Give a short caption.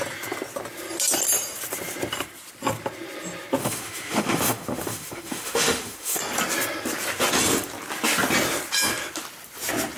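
Half-inch steel rebar clanking and scraping against a steel bench vise as the drag hook is bent and worked by hand: irregular metal clinks and knocks.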